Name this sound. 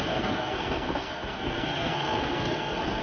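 level crossing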